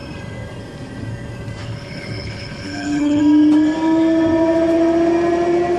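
Train horn sounding one long blast from about two and a half seconds in, its pitch creeping slightly upward, over the steady rumble of a train running on the rails. Before the horn, thin high squealing tones sound.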